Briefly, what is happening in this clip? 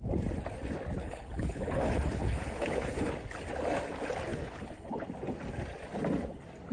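Wind gusting on the microphone over water washing around a small boat: a low, uneven rumble that rises and falls in surges.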